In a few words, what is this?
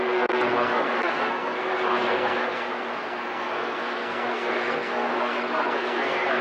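radio static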